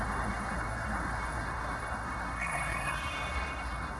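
Under a steady low outdoor rumble, several high, clear chime tones start one after another about two-thirds of the way in and ring on until near the end, like a set of chimes being struck.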